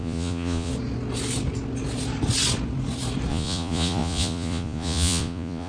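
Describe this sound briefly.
Spatula stirring stiff yeast dough in a mixing bowl.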